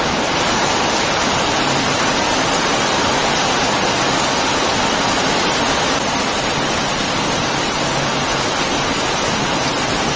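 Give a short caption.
Heavy rain falling.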